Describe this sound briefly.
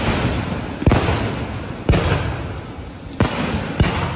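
Aerial fireworks bursting: a long run of sharp bangs, each with an echoing tail, some coming in quick clusters of three or four.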